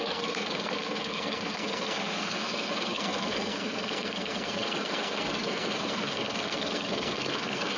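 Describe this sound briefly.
Renault Clio's engine idling steadily.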